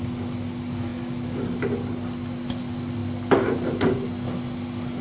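A steel slotted spatula clicking and scraping against a black iron kadhai while turning and lifting out frying cabbage pakoras: a few light clicks about two seconds in, and the loudest knocks around three and a half to four seconds. Under them are a steady low hum and the faint sizzle of the frying oil.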